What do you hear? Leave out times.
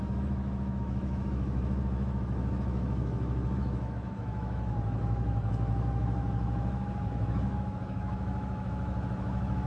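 Type 74 tank's air-cooled ten-cylinder diesel running under way, heard from on top of the tank, with a thin whine that slowly falls in pitch.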